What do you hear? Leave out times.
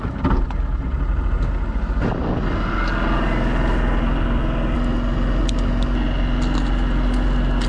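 Boat motor running.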